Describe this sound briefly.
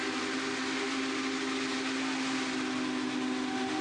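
Union Pacific No. 844's steam whistle blowing a steady chord in long blasts.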